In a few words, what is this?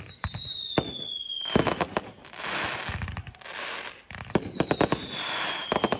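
fireworks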